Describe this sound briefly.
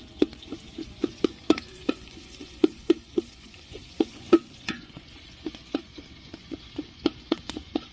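Sliced onions dropped into hot oil in an aluminium pot.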